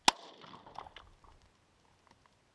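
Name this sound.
gunshot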